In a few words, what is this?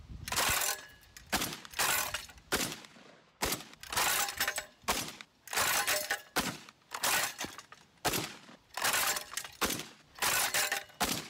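shotgun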